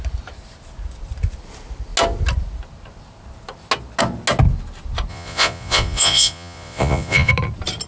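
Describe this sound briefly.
Irregular metal-on-metal taps and clinks, some ringing briefly: a screwdriver working against a disc brake caliper and its slider pins.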